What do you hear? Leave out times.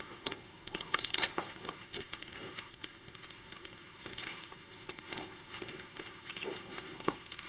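Irregular light clicks and taps from an RK-9 polymer pistol grip being handled and fitted onto a Vityaz-SN submachine gun.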